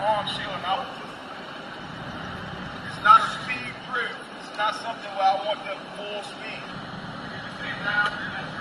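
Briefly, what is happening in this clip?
Indistinct, distant voices of coach and players, too muffled to make out, over a steady hum and hiss, with a few sharp knocks scattered through.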